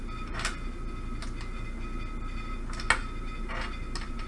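A handful of light, irregular clicks and taps from jumper wires and pin connectors being handled on an Arduino board, the sharpest about three seconds in, over a steady low electrical hum.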